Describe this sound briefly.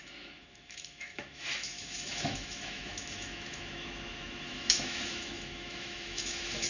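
Porcelain beads and small metal parts lightly clinking and scraping against each other and against steel pliers as a strung necklace is handled.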